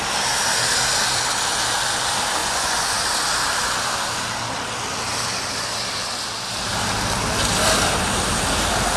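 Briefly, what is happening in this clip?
Street traffic on a wet road: cars passing with a steady tyre hiss. It gets louder.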